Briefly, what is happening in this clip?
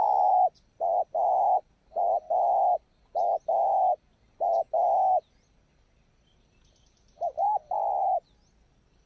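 Spotted doves cooing in repeated phrases of several low coos.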